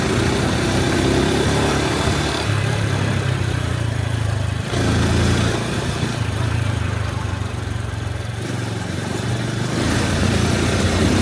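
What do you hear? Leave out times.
Honda Cub 125 motorcycle's single-cylinder engine running under way.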